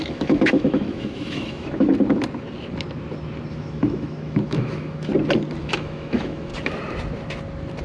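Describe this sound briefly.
Spline roller pressing screen spline and mesh into the channel of a metal window screen frame: irregular scrapes and clicks.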